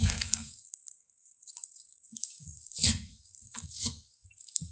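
Thick purple slime studded with small beads being squeezed and kneaded by hand: irregular wet squishes with crackles, a cluster at the start, a pause, then several short squishes from about two and a half seconds in.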